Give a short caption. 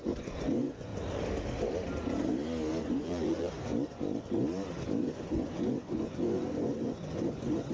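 Enduro motorcycle engine heard close up from on the bike, revving up and down over and over as the rider works the throttle through the course.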